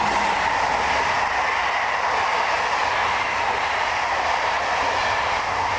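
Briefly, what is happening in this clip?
Electric passenger trains passing on adjacent tracks.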